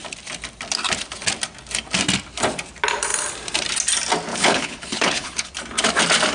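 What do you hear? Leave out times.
Irregular small clicks, taps and rattles of plastic and a steel screwdriver as an Epson WorkForce inkjet printer's control panel is unscrewed and its plastic housing handled and taken apart.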